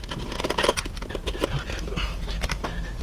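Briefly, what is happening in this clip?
Small clicks, taps and scrapes of hands and hardware on the metal housing of a garbage disposal as parts are fitted to its bottom plate, scattered irregularly over a low steady hum.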